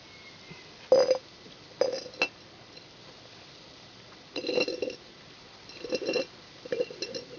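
Glass jar clinking and knocking against concrete as it is set down and shifted: a few single sharp clinks in the first half, then several short rattling clusters of clinks in the second half.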